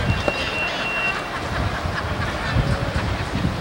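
Outdoor street background noise picked up by a camcorder microphone: a steady low rumble, with one thin, high, steady tone lasting about a second near the start.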